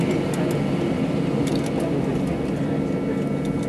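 Cabin noise of an Airbus A320-232 taxiing, heard from a window seat: its IAE V2500 engines at taxi power make a steady hum with a faint high whine. A few light clicks and rattles come through, the sharpest near the end.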